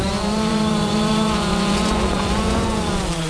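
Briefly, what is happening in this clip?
Quadcopter drone's propellers and motors humming while it hovers and manoeuvres, several close rotor tones wavering up and down together as it adjusts. There is a faint high whine above them.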